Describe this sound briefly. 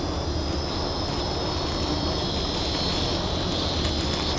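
Insects buzzing steadily at a high pitch.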